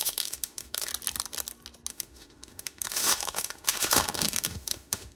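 Plastic wrapper of a Topps Merlin soccer card pack being torn open and crinkled in the hands, a dense run of crackles that is loudest about three to five seconds in.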